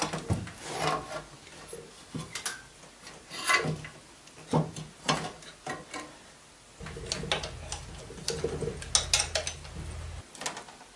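Metal clinks, knocks and scraping from a Simson front fork and its mudguard being handled and fitted to a Babetta moped's frame, with a steadier rubbing noise lasting about three seconds past the middle.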